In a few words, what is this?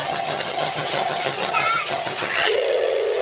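steam locomotive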